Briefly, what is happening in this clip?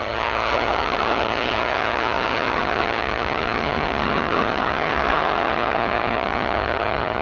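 Airbus A320neo jet engines on landing: a whine falling in pitch early on.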